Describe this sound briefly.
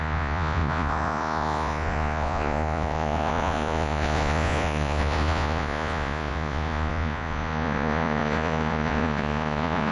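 Steady road traffic noise of cars and a bus passing on a busy road, mixed with the engine noise of a low airliner on landing approach.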